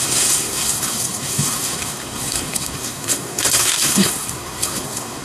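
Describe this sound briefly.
Dry leaves and twigs crackling and rustling as a person moves through forest undergrowth carrying sticks.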